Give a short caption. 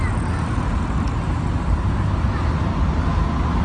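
Steady low engine rumble of road traffic, with cars passing on the street.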